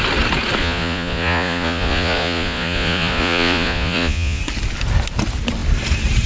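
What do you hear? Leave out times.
Mountain bike rolling down a leaf-covered dirt trail: tyres running through leaves, with rattling and wind buffeting the microphone.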